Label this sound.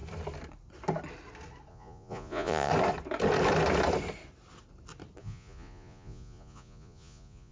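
sewing machine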